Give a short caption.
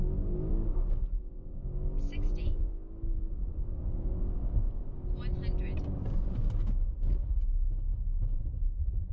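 Volvo XC90 T8 plug-in hybrid's four-cylinder petrol engine heard from inside the cabin under full-throttle acceleration from a near standstill.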